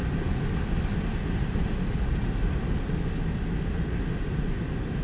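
Steady, loud low rumble of a freight train's cars rolling on past a grade crossing.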